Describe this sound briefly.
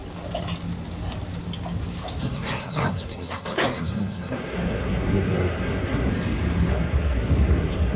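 Hot oil sizzling and crackling in a deep fryer full of large breaded shrimp, over a steady kitchen hum.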